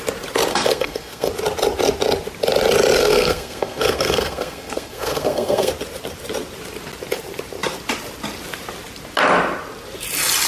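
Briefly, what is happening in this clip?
A knife cutting through the stitching along an old leather shoe sole, heard as a run of short scraping, crackling cuts.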